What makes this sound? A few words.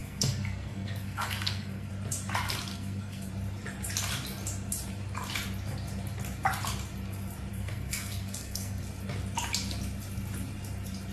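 water splashing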